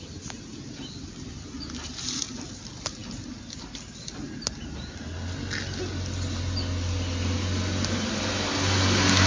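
A few light clicks, then an engine running at a steady pitch comes in about halfway and grows steadily louder.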